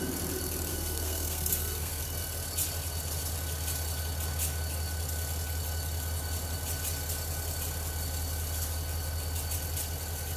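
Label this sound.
diesel locomotive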